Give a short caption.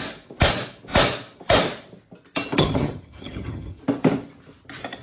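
Hammer blows on a Pitman arm puller to shock a seized Pitman arm off the steering box shaft.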